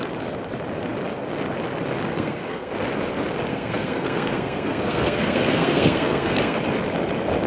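Mountain bike ride heard from a bike-mounted or helmet camera: wind rushing over the microphone and tyres rolling on a dirt trail, a steady rush that grows louder past the middle. A sharp click sounds just after the start.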